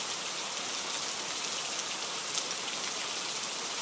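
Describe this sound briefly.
Steady rain: an even, unbroken hiss with a couple of faint ticks.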